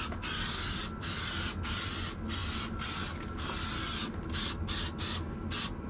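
Aerosol spray-glue can hissing in a run of long strokes with brief breaks, laying a thick coat of adhesive onto EVA foam tiles; the strokes come shorter and quicker near the end.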